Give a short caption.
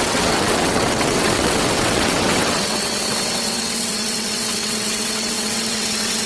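Electric motors and propellers of an S550 hexacopter heard from its onboard camera.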